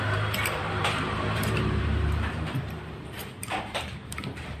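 Metal fork and spoon clicking and scraping against a ceramic plate while pulling flesh off grilled tuna jaw bones: scattered light clinks over a low background hum that drops away about three seconds in.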